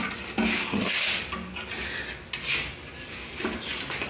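Painted steel parts of a portable wood stove being handled and fitted together: a few short scrapes and light knocks of metal on metal, the loudest scrape about a second in.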